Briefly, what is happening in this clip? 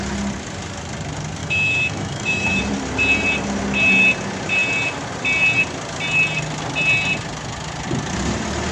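JCB backhoe loader's diesel engine revving up and down as the front loader bucket is driven into a pile of soil.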